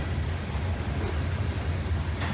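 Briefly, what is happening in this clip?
A train's cars rolling past on the track with a steady heavy rumble, the wheels clicking rapidly over the rail joints.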